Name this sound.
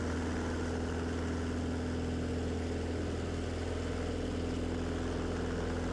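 airplane engine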